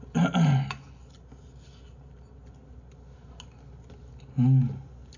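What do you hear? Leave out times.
Mukbang eating sounds: a spoon clicking against bowls, with chewing in between.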